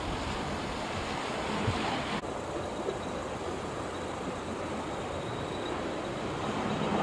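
Steady rushing noise with no clear pitch. It grows louder over the last couple of seconds.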